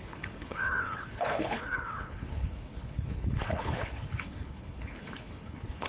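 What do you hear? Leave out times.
Shallow muddy water sloshing and trickling as hands work in it.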